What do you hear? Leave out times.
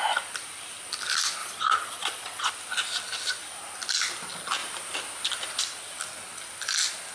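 Close-up crunching and chewing of raw peeled kedondong (ambarella) fruit, in sharp, irregular bites.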